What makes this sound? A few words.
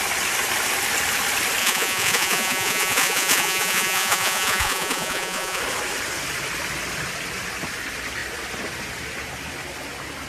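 fountain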